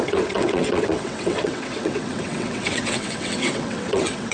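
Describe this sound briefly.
Painting knife scraping, tapping and clicking against the palette as oil paint is picked up and mixed, in irregular strokes.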